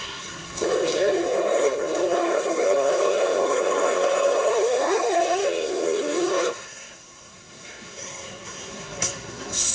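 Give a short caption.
Steam whistle of Everett Railroad No. 11, a 1920 Alco 2-6-0 Mogul steam locomotive, sounding three long chime blasts as the train approaches, each sagging slightly in pitch as it cuts off. After the last blast the passenger coaches roll past close by, wheels clattering and squealing on the curve.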